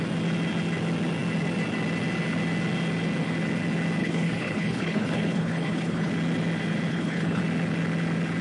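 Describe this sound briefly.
Helicopter in flight heard from inside the cabin: a loud, steady drone of rotor and engine with thin high whining tones over it.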